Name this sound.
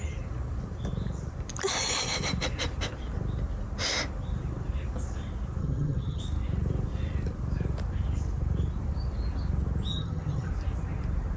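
cat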